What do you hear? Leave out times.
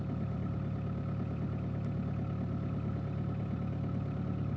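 Sherp all-terrain vehicle's diesel engine idling at a steady, even speed.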